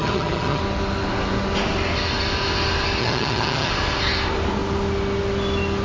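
Many motorcycle and scooter engines running together in the enclosed steel vehicle deck of a ferry, a dense steady drone with a humming tone. A hiss rises over it from about two seconds in and fades a little past four seconds.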